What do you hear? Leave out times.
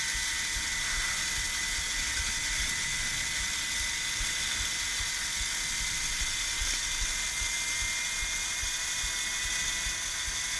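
Electric Babetta 215 moped's Axi 5345/14HD brushless motor and drive whining under power.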